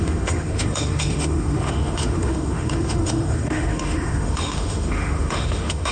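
Small metal spatula clinking and scraping against a miniature metal kadai as cashews are stirred in ghee. The clicks are scattered and irregular.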